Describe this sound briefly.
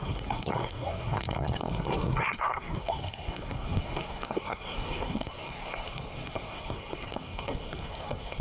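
A canoe being paddled on a lake.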